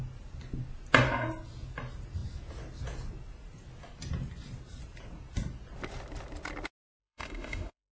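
Metal smooth rods being handled and slid through the acrylic parts of a 3D printer frame: scattered clicks, knocks and scrapes of metal on plastic, the sharpest knock about half a second in. The sound cuts out briefly a few times near the end.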